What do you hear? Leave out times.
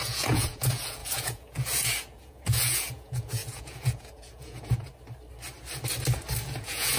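Cardboard comic mailer being handled and opened by hand: irregular tearing, rubbing and scraping of cardboard and tape against the desk, broken by short pauses and a few sharp knocks.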